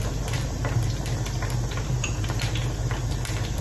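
Mustard seeds, urad dal and curry leaves spluttering in hot sesame oil in a small tempering ladle: a faint, irregular crackle of sharp pops.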